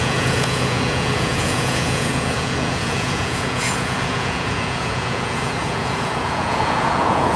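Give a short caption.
Circus train's flatcars loaded with trailers rolling past on the rails: a steady rumble with occasional sharp wheel clicks, easing off as the train moves away.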